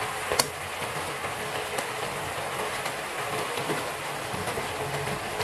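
Chili sauce simmering and sizzling in a nonstick frying pan: a steady hiss with small scattered pops. There is one sharp click about half a second in.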